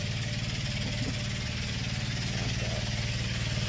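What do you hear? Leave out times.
A small engine running steadily, a low even drone with no change in speed.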